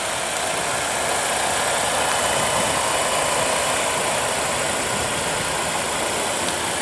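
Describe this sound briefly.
2016 Volvo XC90's 2.0 L supercharged and turbocharged four-cylinder idling, under a steady hiss of outdoor noise.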